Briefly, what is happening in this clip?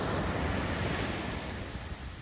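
Ocean waves breaking on a sandy shore.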